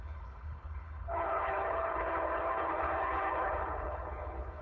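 Air horn of a CSX GE freight locomotive sounding one long multi-tone blast of about two and a half seconds, starting a little over a second in, over a steady low rumble. It is a warning blown on approach to a road grade crossing.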